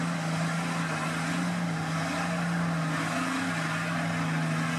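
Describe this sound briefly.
Off-road 4x4 engines working hard through deep mud ruts, the engine note rising and falling as they rev.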